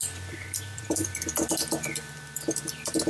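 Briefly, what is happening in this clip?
Typing on a computer keyboard: a quick run of key clicks in short clusters as a search phrase is entered.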